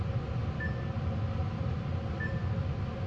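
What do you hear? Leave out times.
Mitsubishi traction elevator car travelling upward, with a steady low ride hum and rumble throughout.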